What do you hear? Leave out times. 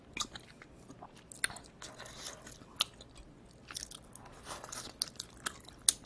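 A person chewing spicy Korean tteokbokki (chewy rice cakes in thick sauce) close to the microphone. Wet, sticky chewing comes with many irregular sharp clicks.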